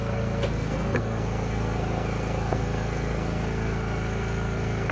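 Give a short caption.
Small gas engine of a log splitter running steadily. Its pitch dips briefly several times, and a few sharp knocks sound over it.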